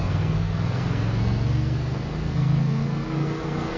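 Street traffic: a passing vehicle's engine rising in pitch about a second in as it accelerates, over steady road noise. A higher engine tone joins near the end.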